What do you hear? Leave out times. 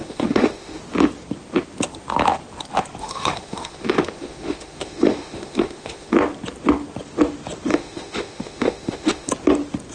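Chewing and crunching on a lump of grey clay.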